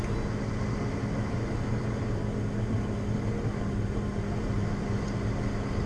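Heavy truck's diesel engine running steadily under way, a low even drone with road noise, heard from inside the cab.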